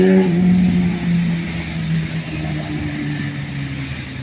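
An engine running with a steady low hum that slowly fades and sags a little in pitch.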